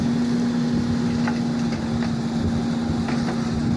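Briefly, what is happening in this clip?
JCB 3DX backhoe loader's diesel engine running at a steady drone while it digs and loads, with scattered knocks and clatter of rock and dirt against the bucket and into the tipper truck's steel body.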